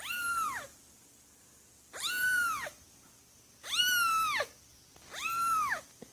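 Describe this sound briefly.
One-month-old Persian–Manx (Manxian) kitten meowing repeatedly.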